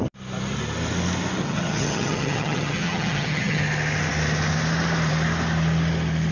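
4x4's engine running hard under load up a steep sandy slope. The revs waver for the first few seconds, then hold steady, with a haze of noise over the engine. The sound cuts out for an instant just after the start.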